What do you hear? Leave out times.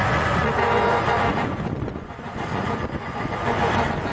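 Semi trucks' air horns sounding over the steady run of diesel engines.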